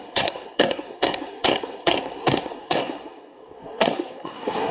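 Shotgun fired in a fast string of eight shots, a little over two a second, then one more shot after a pause of about a second.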